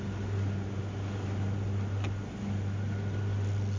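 Outboard motor running steadily as the boat trolls, a constant low hum, with the rush of water churning in its wake.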